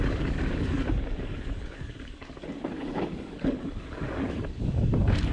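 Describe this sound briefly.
Cannondale Jekyll mountain bike descending a loose dirt singletrack: steady rumble of tyres on dirt, with frequent sharp knocks and clatter from the bike hitting roots and bumps, the noise swelling and easing with speed.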